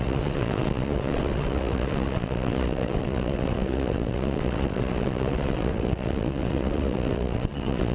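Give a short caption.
BMW F650GS motorcycle riding at a steady road speed: a continuous rush of wind and engine noise, with no clear engine note standing out.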